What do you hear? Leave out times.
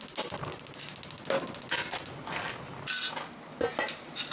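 Stainless steel bowls and a metal sieve clattering as they are handled.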